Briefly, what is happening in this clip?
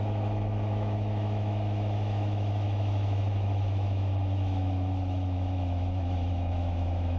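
Motorcycle engine running at a steady speed with a constant, even drone.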